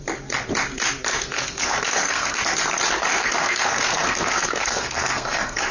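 Audience applauding: scattered claps that swell into dense applause about two seconds in, then thin out near the end.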